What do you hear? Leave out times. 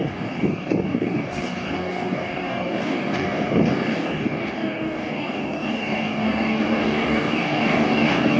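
Network Rail Class 73 electro-diesel locomotive 73952 passing close by under diesel power, running light.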